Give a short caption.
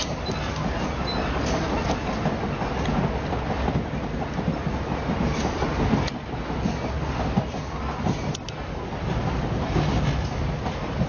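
Running noise of a moving passenger train heard from inside the compartment.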